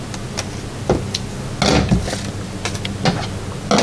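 A few sparse snips and clicks of scissors cutting out a shape through two layers of paper, with a louder knock a little before the halfway point and another just at the end.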